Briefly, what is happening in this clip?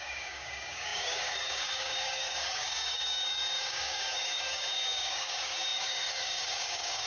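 A 1000W hot-air brush dryer blowing steadily, its small motor running with a high whine over the rush of air.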